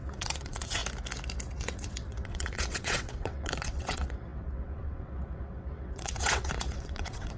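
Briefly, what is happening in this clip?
Foil Donruss Optic trading-card pack being torn open by hand: crinkling and ripping in two spells with a short lull between.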